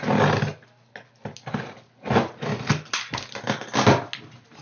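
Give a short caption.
Corrugated cardboard case being handled and rubbed close to the microphone: a series of irregular scrapes and rustles.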